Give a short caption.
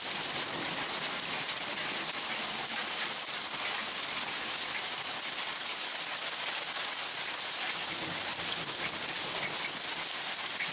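Heavy downpour of thunderstorm rain falling steadily onto a paved yard and street, a dense even hiss.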